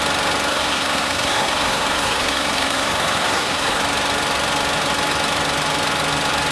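Perodua Ativa's 1.0-litre three-cylinder turbo petrol engine idling steadily, heard close up in the open engine bay.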